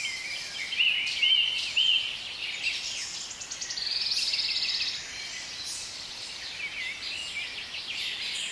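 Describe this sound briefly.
Forest ambience: birds chirping and calling over a steady high hiss.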